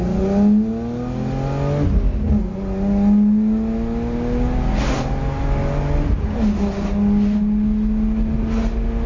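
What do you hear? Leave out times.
BMW 328i E36's 2.8-litre inline-six pulling away under acceleration, heard from inside the cabin.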